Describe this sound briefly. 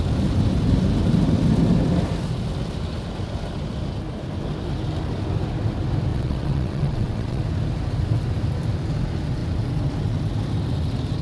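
Automatic car wash heard from inside the car's cabin: water spraying and pattering on the windscreen and body over a steady low rumble.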